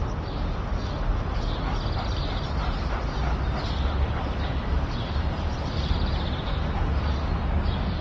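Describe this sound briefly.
Open-air ambience.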